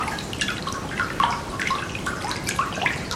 Lithuania, country, under the bridge
as waters flow under the little bridge...